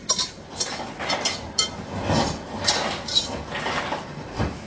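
Kitchen cookware and utensils clinking and scraping in a run of irregular light knocks and clatters, as pasta is handled in a pot and baking dish.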